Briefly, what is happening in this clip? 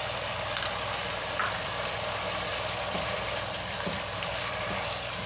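Chicken pieces sizzling steadily in a pan of hot oil and the water they have released, with a few soft taps and scrapes as a silicone spatula stirs in the spices.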